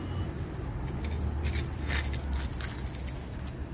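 A steady, high-pitched insect chorus runs throughout, with a few soft clicks and scrapes of metal tongs on the wire grill mesh as the grilled fish is pulled open.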